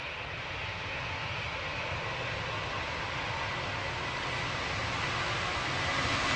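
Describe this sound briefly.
Twin-engine Lufthansa Airbus A320-family jet at takeoff power on its takeoff roll.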